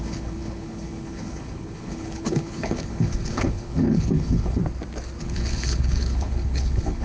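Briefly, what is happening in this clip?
Cardboard rustling and a few knocks and clunks as a heavy watermaker high-pressure pump is pulled from its box and set on a table.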